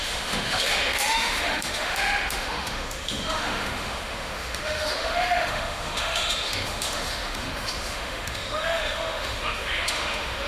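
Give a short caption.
Basketball bouncing on a hardwood gym floor as a player dribbles, with many short sharp bounces, over spectators talking and shouting throughout.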